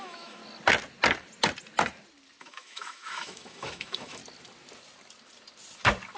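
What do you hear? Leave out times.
Chopping into wood.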